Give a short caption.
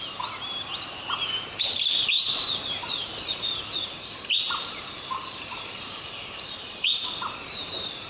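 Birds calling.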